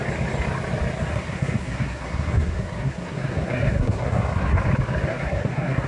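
Distant diesel locomotive hauling a ballast train, approaching: a low, uneven rumble.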